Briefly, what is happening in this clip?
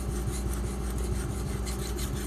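440C steel knife blade scraped back and forth across a slurry-covered 4000-grit Nubatama Ume waterstone in repeated sharpening strokes, over a steady low background hum.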